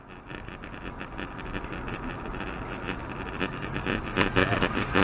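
Car driving along a highway, its road and engine noise heard from inside the cabin, growing steadily louder.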